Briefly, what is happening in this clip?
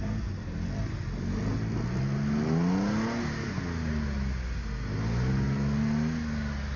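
Off-road 4x4's engine revving up and down over and over as it crawls over rock, its pitch rising and falling with each push of the throttle.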